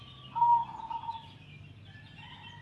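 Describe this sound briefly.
Zebra dove (perkutut) cooing.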